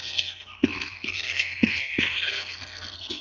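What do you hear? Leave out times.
Low background noise: a steady hiss and low hum, with scattered soft clicks and scratchy sounds at irregular intervals.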